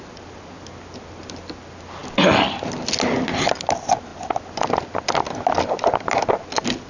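Plastic K'NEX pieces handled and worked while the model is being opened up: a short scraping rustle about two and a half seconds in, then a run of irregular sharp plastic clicks and snaps.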